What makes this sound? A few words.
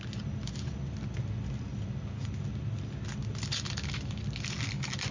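pack wrapper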